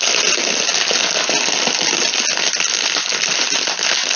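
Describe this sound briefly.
Clear plastic bag of diamond painting drill packets crinkling as hands open and handle it.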